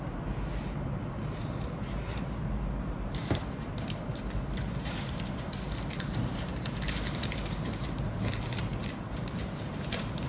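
Small plastic clicks and light rustling from model-kit sprues being handled, sparse at first and more frequent from about a third of the way in, over a faint low hum.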